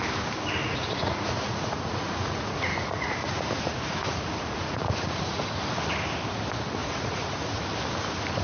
Hill Side, Lancaster, UK - Lancaster Priory Walking Meditation
Walking meditation around the churchyard of Lancaster Priory Church. Recorded on a Tascam DR-40 using the on-board microphones (coincident pair) and windshield.
13 August 2017, ~08:00